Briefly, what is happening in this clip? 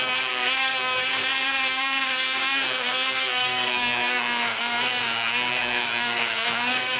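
Tiny G-Mark 03 model engine running at high speed with a steady buzzing whine.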